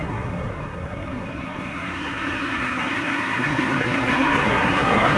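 A dense, low rumbling noise that dips about a second in and then swells back up, with low steady tones coming in near the end.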